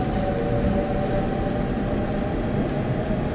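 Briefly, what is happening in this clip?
Seoul Metro Line 4 subway train running, heard from inside the car: a steady low rumble of the wheels on the track.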